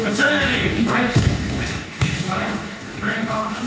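Indistinct voices echoing in a large hall, broken by two heavy thuds, one about one and a half seconds in and another just over two seconds in, of bodies landing on judo mats during throw practice.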